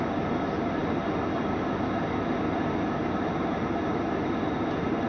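Diesel-electric freight locomotives idling: a steady, even rumble that does not change.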